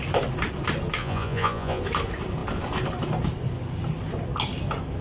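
Wire whisk beating lumpy crêpe batter, its wires clicking and tapping against the side of the bowl in quick, irregular strokes, several a second.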